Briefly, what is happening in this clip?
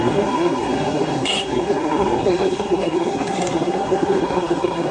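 Diesel engine of a JCB backhoe loader running steadily under load as the backhoe arm digs soil and swings it over to a tractor trolley.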